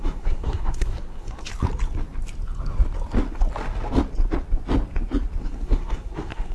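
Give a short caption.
Close-up eating sounds: crunchy bites and chewing of a crispy black-sesame pastry dipped in milk.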